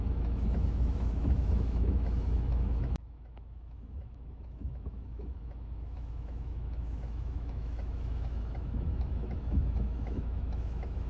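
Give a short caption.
Excavator's diesel engine running close by, a loud steady low rumble.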